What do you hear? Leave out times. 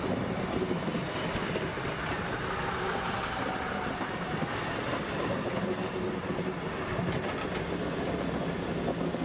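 Esslinger diesel railcar train passing close by, its underfloor diesel engines running with a steady hum under the rumble and clatter of the wheels on the rails. The sound stays loud and even.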